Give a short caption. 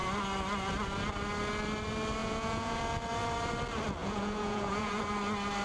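125cc two-stroke racing kart engine at high revs, heard from on board, its pitch staying high on the straights and dropping as it slows for corners.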